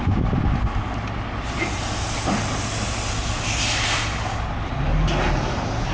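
A tractor-trailer's air brakes let out a hiss lasting about three seconds, after a few dull thumps in the first second. Near the end, a low engine hum sets in.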